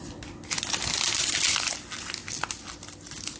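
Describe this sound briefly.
Foil Yu-Gi-Oh booster pack wrapper crinkling and tearing as it is opened by hand, on and off in about four spells.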